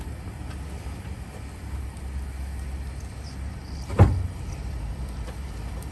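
Ooni Koda 16 gas pizza oven's burner running on full flame, a steady low rumble. One short knock sounds about two-thirds of the way through.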